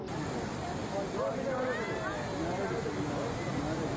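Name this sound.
floodwater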